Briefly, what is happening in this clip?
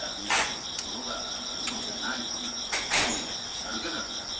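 Night insects trilling steadily in a fine, fast pulsing, high-pitched chorus.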